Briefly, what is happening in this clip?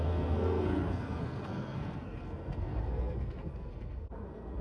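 Truck air horns blowing, one blast at a time.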